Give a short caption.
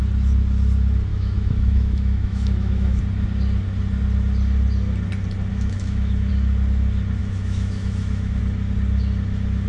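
A steady low mechanical rumble, with faint scattered ticks of cats crunching dry kibble.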